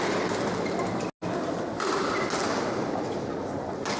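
Badminton rally: four sharp hits of rackets on a shuttlecock, roughly every one to two seconds, over the steady background noise of an indoor arena. The sound cuts out for a split second about a second in.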